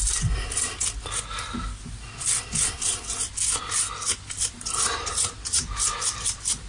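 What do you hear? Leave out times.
Toothbrush bristles scrubbing the alcohol-wetted cables and parts of a disassembled coffee machine, in quick brushing strokes. The strokes come in several bouts, with short pauses between them.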